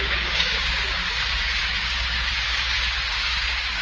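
Steady hiss with a low hum underneath and no voices: the background noise of an old 1940s radio broadcast recording.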